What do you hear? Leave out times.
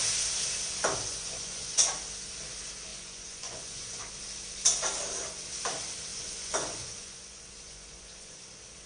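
Onion-tomato masala with powdered spices sizzling in a pot just after a splash of water was added to keep the spices from burning; the sizzle slowly dies down.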